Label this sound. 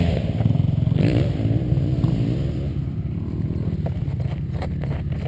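motorcycle engine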